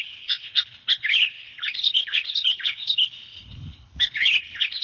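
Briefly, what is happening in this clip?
Sooty-headed bulbul (kutilang) singing.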